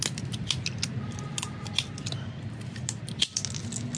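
Wheel-nut cap puller pulling the plastic caps off the wheel nuts of a BYD Atto 3's alloy wheel: a run of irregular sharp plastic clicks and clinks, the loudest about three and a half seconds in.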